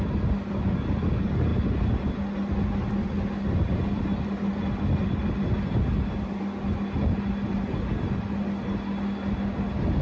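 Lathe running under a boring cut in UHMW plastic: a loud, steady machine hum with a strong low tone, unchanged through the cut.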